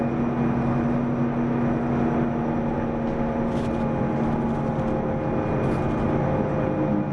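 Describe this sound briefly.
Mitsubishi Fuso PDG-AA273KAN city bus's diesel engine heard from inside the bus on the move, its pitch rising and falling as the bus changes speed.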